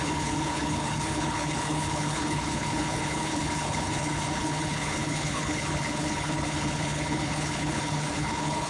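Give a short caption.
Havesino DFQ3500 kraft paper slitter rewinder running at speed: the paper web runs over the steel rollers and through the circular slitting knives.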